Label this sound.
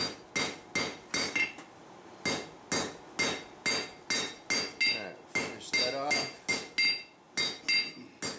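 hammer and anvil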